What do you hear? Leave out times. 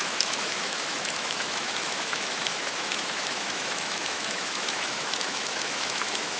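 Steady rain pattering on forest leaves, with many sharp individual drops ticking through the even hiss.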